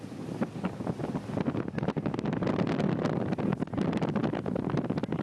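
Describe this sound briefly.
Speedboat under way at speed: the Volvo V6 engine running steadily under heavy wind buffeting on the microphone, with water rushing past the hull.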